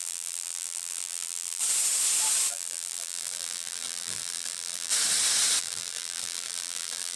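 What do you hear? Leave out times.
Narrow-gauge steam locomotive letting off steam: a loud, steady hiss.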